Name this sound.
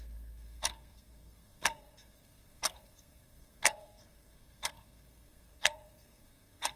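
clock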